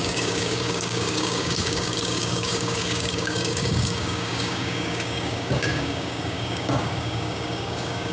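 Water pouring from a kettle into a stainless steel pot of beef stew: a steady splashing stream. Two sharp knocks about five and a half and seven seconds in.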